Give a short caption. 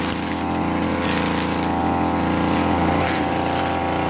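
RYU petrol brush cutter's small engine running steadily at a constant speed, with short crackles now and then over the engine note.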